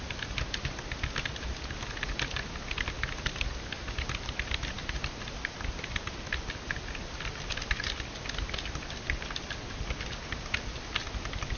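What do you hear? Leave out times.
Typing on a computer keyboard: a quick, irregular stream of key clicks.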